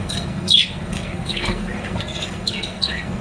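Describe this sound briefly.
Budgerigars chirping in short, sharp, scattered calls over a steady low hum.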